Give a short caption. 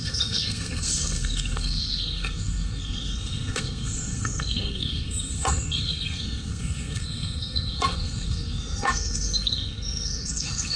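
Cleaver chopping through a whole fish onto a round wooden chopping board.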